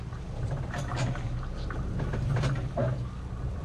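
Sportfishing boat's engine running with a steady low drone, with scattered short clicks and knocks on deck over it.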